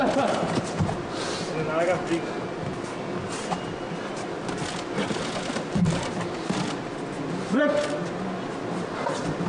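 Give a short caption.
Occasional dull thuds of boxing gloves landing, with short shouts from ringside over a quiet arena.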